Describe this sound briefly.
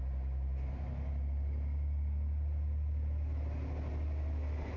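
KiHa 47 diesel railcars idling at the platform with a steady low diesel rumble.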